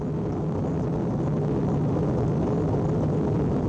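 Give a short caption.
Steady cabin noise inside an Airbus A320 airliner in flight.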